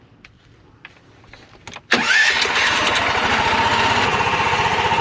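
A Predator 420 single-cylinder engine in a golf cart, exhausting through a small car muffler, is started on its electric starter. After a few faint clicks, it catches abruptly about one and a half seconds in and then runs steadily.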